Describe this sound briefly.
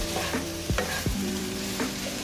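Chicken and vegetables (carrots, onions, cabbage, pepper) sizzling in a frying pan while being stirred together, half-cooking for a pie filling.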